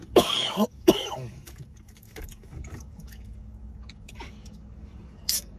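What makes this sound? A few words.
soda can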